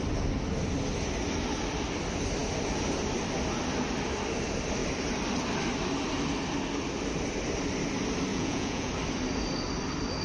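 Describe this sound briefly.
Passenger coaches of a train hauled by a Siemens Vectron electric locomotive rolling past at speed close by: a loud, steady rush and rumble of wheels on rail.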